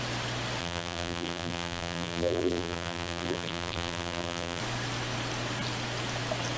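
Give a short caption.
Underwater ambient sound from a hydrophone: a steady hiss over a constant low hum.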